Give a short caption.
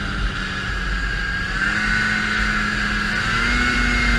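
Ski-Doo Expedition Sport 550F snowmobile's fan-cooled two-stroke twin running at a steady cruise, with a high whine over the engine note.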